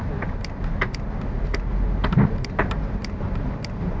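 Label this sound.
clicks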